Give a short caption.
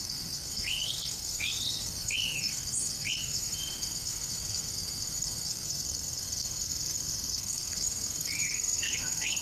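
Steady high-pitched chorus of crickets and other insects in late summer. Scattered short bird chirps sound over it.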